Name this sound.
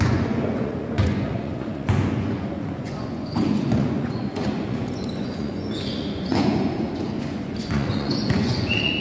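basketball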